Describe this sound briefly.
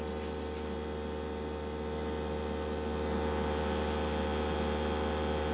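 Airbrush spraying paint in four short hissing bursts.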